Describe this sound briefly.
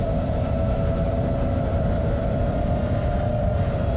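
FPV racing quadcopter's brushless motors whining steadily in flight.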